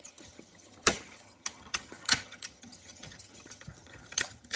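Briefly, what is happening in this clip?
Fingers tapping and picking at the doors of a cardboard advent calendar: scattered light clicks and taps, with a few sharper ones.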